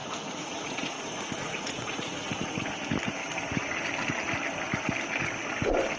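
Stew simmering in a steel pot over a gas burner: a steady hiss with fine crackling bubbles. A single sharp knock comes near the end.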